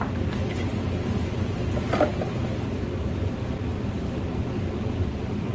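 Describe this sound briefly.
Air conditioner running with a steady low hum.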